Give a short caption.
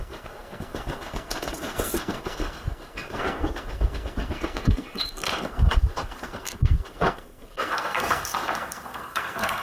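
Scattered knocks, clicks and rustles of someone moving about a room and handling things: a door, and keys being set down.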